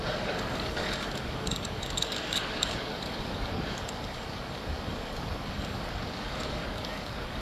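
Bicycle riding over asphalt: steady wind rumble on the microphone and tyre noise, with scattered light rattling clicks.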